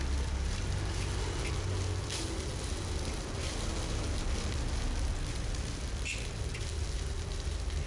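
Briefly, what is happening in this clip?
Fried rice and egg sizzling in a large wok while a utensil scrapes and clicks against the pan.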